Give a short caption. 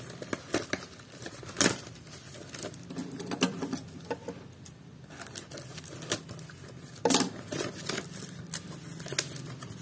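Scissors snipping and scraping through packing tape and cardboard on a box.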